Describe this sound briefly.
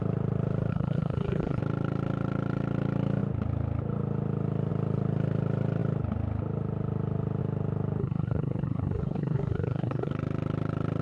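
Yamaha SR400's air-cooled single-cylinder four-stroke engine running under way through a Goods tapered-cone slip-on muffler, a loud, steady exhaust note.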